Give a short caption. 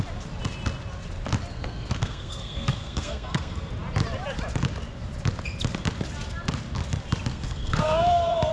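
A basketball bouncing on a hard court as it is dribbled and passed, with many short knocks, amid players' shouting voices.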